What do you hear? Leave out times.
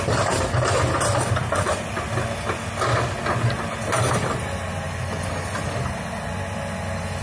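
Komatsu hydraulic crawler excavator's diesel engine running steadily, with repeated metallic clanks and knocks from the arm and bucket as it digs and drags through soil and brush. The knocks come in clusters.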